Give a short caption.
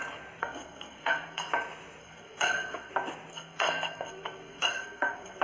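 Metal spoon stirring a dry flour mix in a glass bowl, tapping the glass in a dozen or so sharp, irregular clinks that each ring briefly.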